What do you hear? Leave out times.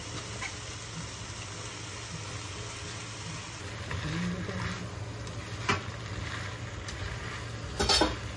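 Chopped red onion and sliced mushrooms, and later penne in tomato sauce, sizzling as they fry in a non-stick frying pan and are stirred.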